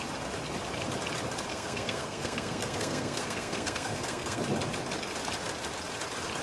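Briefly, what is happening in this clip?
Steady rain falling on a roof, with many individual drops ticking through a constant hiss.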